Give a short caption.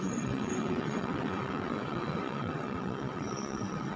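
Indian Railways LHB passenger coaches of an arriving express rolling past alongside the platform: a steady rumble of wheels on rail with a few faint high wheel squeals, easing off slightly as the train slows.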